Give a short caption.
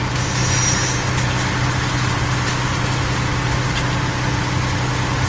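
Fire trucks' engines running steadily, a constant low hum over even engine noise.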